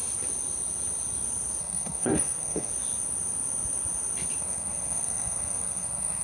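A hard plastic football helmet shell set down on a wooden table: one solid knock about two seconds in, then a lighter second knock. Steady high-pitched insect drone behind it.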